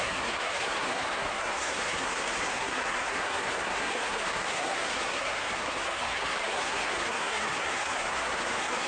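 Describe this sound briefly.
Gentle surf washing onto the beach from a flat calm sea.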